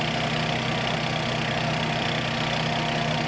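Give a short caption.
A large engine idling steadily.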